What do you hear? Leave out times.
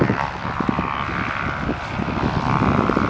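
Socata TB10 light aircraft's four-cylinder piston engine and propeller droning at reduced landing power as it flares low past the microphone.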